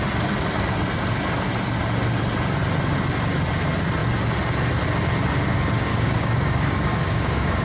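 Steady drone of aircraft engines heard from on board the aircraft filming from the air. No separate blast sound is heard.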